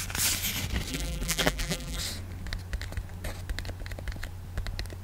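Fingertips and nails tapping and scratching on a paperboard pack of Extra chewing gum held close to the microphone: scattered faint clicks with a couple of soft rustles, one near the start and one about two seconds in.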